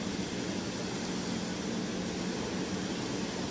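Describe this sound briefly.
POLO DX 115 automatic knife-sharpening machine running: a steady hiss over a low hum, with a few sharp clicks.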